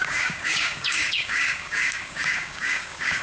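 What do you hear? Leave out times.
Ducks quacking repeatedly in the background, over many sharp clicks and taps.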